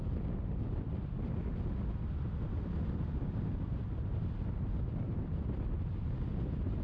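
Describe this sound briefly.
Steady road and wind noise of a car driving at expressway speed. The tyre rumble is low and even, with wind buffeting the microphone.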